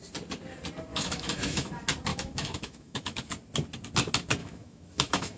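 A child's fingers tapping on a computer keyboard: quick, irregular runs of key clicks.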